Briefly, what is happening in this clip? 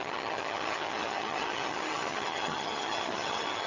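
JR Shikoku diesel railcar rumbling as it moves along the station track.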